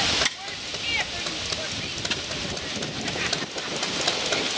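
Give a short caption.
Wind buffeting the microphone, a steady rushing noise that rises and falls in gusts, with faint voices in the background.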